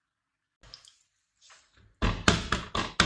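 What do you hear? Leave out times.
Kitchen handling sounds.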